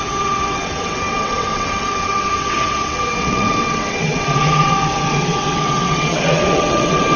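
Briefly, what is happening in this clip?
Automatic-tool-change CNC router running under test: a steady high spindle whine over the hum of its motors.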